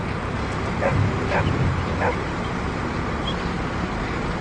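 A dog barks three times in quick succession, about a second and a half to two and a half seconds in, over a steady low engine rumble from the heavy machinery working the mud.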